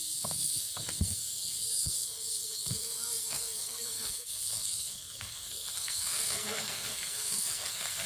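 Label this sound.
insects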